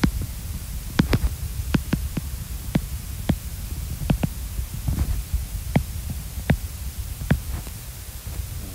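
Stylus tip tapping and ticking on a tablet's glass screen while handwriting: a scatter of light, irregular clicks, two or three a second, over a faint low hum.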